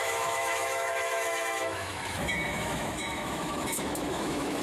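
A diesel freight locomotive's air horn sounds a multi-note chord for about two seconds and stops abruptly. Then comes the rumble and wheel-on-rail noise of a freight train rolling past, with a few sharp clanks.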